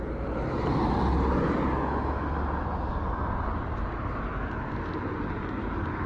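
Steady riding noise from a bicycle on the move: wind rumble on the camera's microphone and tyre noise on the road. It swells about a second in, then holds steady.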